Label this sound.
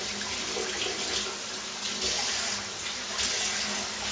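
water tap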